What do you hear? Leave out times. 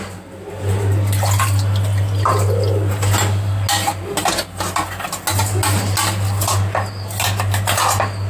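Stainless steel kitchenware clinking and knocking in quick irregular strikes, with some water sounds, as the steel mixer jar and utensils are handled. A steady low hum runs underneath.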